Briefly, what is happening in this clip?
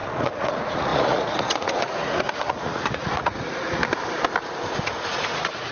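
Skateboard wheels rolling over concrete, with many sharp clacks from the board and the pavement joints as the skater pushes toward a seven-stair set.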